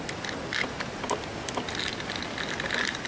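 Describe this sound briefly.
An ABU Ambassador 4500C baitcasting reel cranked by hand, its gears running with faint scraping and clicking: a part of the fitted aftermarket drag clicker kit is rubbing inside the reel as the handle turns.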